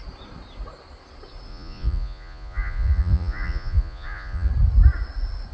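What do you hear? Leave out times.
A bird calling in the background.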